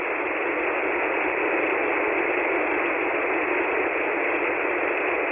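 Steady hiss of band noise from an SSB ham radio receiver tuned to the 40-metre band, cut off sharply below and above the receiver's narrow voice passband, with no station talking. A few faint ticks sound over it.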